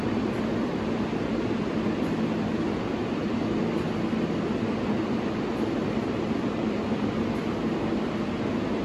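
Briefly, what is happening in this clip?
R142-family New York City subway train running at a steady speed: an even rumble of wheels on rail with a constant low hum.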